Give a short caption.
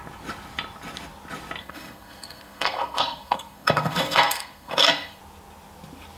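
Long sump bolts clinking together in the hand and against the sump flange as they are dropped into their holes: a few light metallic clicks.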